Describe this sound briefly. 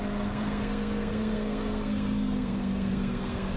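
Renault 5 Turbo 2's turbocharged four-cylinder engine heard from inside the race car's cockpit, held at high revs for long stretches.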